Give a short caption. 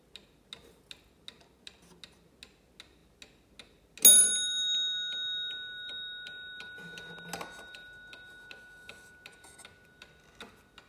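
Waterbury mantel clock movement ticking steadily.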